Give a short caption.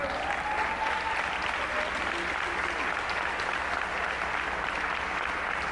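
Church congregation applauding.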